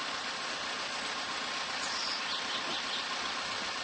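Caterpillar 416E backhoe loader's diesel engine running steadily, with a steady high-pitched squealing hiss over it from the working machine.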